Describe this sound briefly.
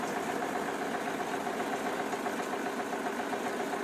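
Homemade model diesel engine running steadily and driving a cardboard mini thresher through a rubber belt: a constant motor hum with a fast, even chugging pulse.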